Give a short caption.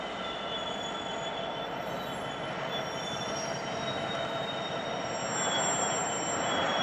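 Freightliner Class 66 diesel locomotive approaching, its EMD two-stroke V12 engine running with a steady drone, and thin high squealing from the wheels on the rails. It gets louder as it nears.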